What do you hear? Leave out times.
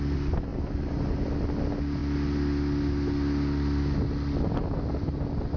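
Boat engine running steadily under way, a constant low hum, with wind noise on the microphone.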